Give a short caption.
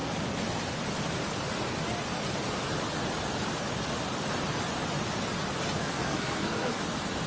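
White-water river rapids running with a steady roar.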